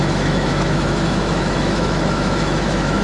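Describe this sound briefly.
New Holland 4040F tractor's diesel engine running steadily while driving a vineyard row with a hydraulic vine-canopy trimmer working.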